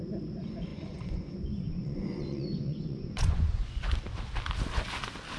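Footsteps pushing through brush and dry leaves, with crackling and rustling that start about three seconds in.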